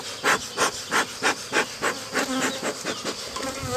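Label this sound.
bee smoker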